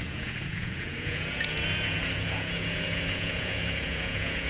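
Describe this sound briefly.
Jet boat engine running steadily at speed, with the rush of water spray and wind over the boat.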